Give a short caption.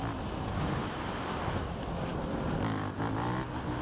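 Quad ATV engine running at road speed. Its pitch climbs and drops several times as it revs through the gears, over steady wind rush on the microphone.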